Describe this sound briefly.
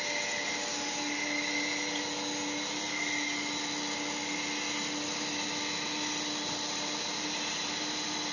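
Flat prestressing duct production line (plastic extruder and corrugator with its travelling mould blocks) running: a steady machine noise with several constant whining tones.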